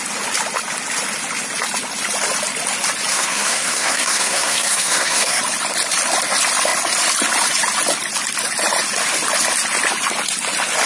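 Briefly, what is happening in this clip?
Muddy water sloshing and splashing as a wooden log leveller is dragged through a flooded rice paddy on a rope, with rubber boots wading in the mud.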